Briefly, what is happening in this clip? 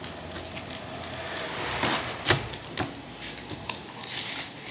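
Coarse rock salt being sprinkled and rubbed by hand onto a raw slab of meat on a cutting board: scattered light clicks and crackles of grains and handling.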